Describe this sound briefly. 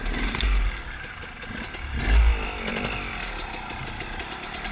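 Dirt bike engine revving hard in bursts, its pitch rising and falling under heavy throttle, as it claws up a steep, loose trail.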